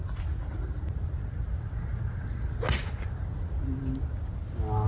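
A golf iron striking the ball off the tee: a single sharp click about three seconds in, over a steady low background rumble.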